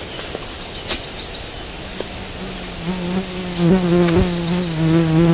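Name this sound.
insect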